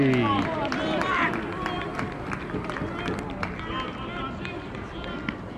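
A handful of spectators and players shouting together as a goal goes in at a small football ground, several voices yelling at once with their pitch falling. Scattered shouts and sharp claps follow.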